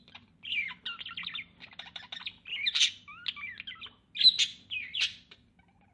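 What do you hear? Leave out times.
Budgerigar chirping and warbling at its reflection in a mirror, in quick runs of short calls.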